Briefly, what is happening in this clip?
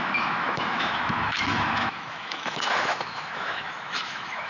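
Sharp thuds of a soccer ball being struck on an artificial-turf field.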